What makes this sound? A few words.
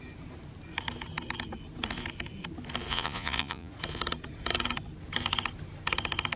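mechanism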